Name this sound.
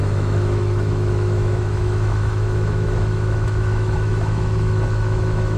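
scooter engine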